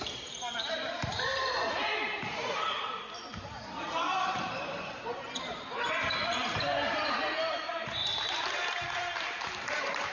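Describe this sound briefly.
A basketball bouncing on a wooden sports-hall floor during live play, with the thuds echoing around the hall. Players and people on the sideline call out over the play throughout.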